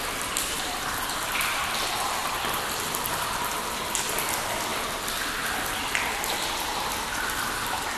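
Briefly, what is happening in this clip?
Water drops falling in a cave: many irregular small drips over a steady wash of water noise, with a few louder single drops standing out.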